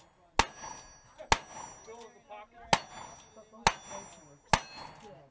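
Revolver shots fired in a steady string, seven of them about a second apart with a slightly longer pause near the middle. Each shot is followed by the high ring of a steel plate target being hit.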